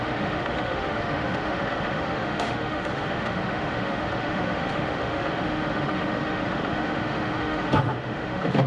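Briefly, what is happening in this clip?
John Deere 2038R compact tractor's three-cylinder diesel engine idling steadily.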